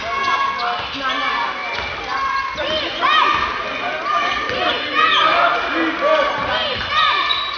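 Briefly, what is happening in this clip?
Basketball game in a gym hall: the ball bouncing on the wooden floor amid players' and spectators' shouts echoing in the hall.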